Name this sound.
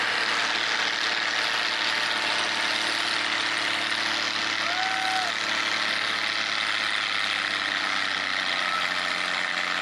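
tractor engine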